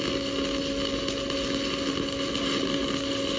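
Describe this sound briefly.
Stick (shielded metal arc) welding with a 7018 electrode at about 135 amps DC electrode positive on quarter-inch mild steel: a smooth, steady crackling arc as the bead is run, with a steady low hum underneath.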